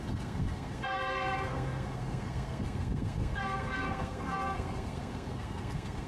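Locomotive horn sounding three times: a blast of about half a second about half a second in, then a longer blast and a short one about three and a half seconds in. A low rumble runs underneath.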